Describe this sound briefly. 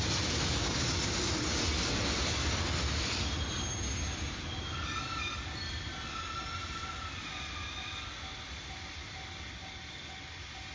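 Freight train passing a level crossing.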